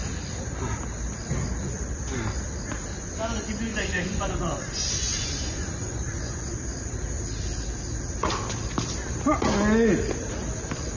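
Steady high insect chirring throughout. Near the end come a few sharp knocks, tennis balls struck by rackets and bouncing on the court during a rally.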